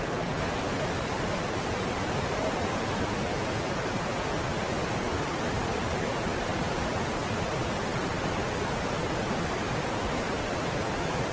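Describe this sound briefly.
Water of a rocky stream cascading over boulders and small waterfalls, a steady, even rush of water.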